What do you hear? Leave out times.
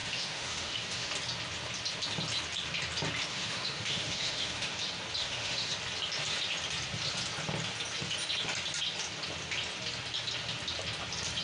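Batter-coated cauliflower florets deep-frying in hot oil in an iron kadhai: a steady sizzle full of small crackles and pops.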